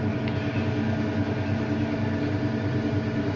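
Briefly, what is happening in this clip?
Hydraulic oil press machine running with a steady mechanical hum from its motor-driven pump.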